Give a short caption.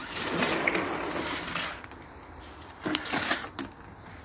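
Irregular rustling and clicking of plastic vacuum cleaner hoses and bodies being handled and dragged, in several short bursts over a low rumble.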